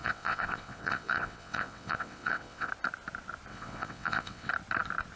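A run of irregular sharp clicks and crunches, about two or three a second.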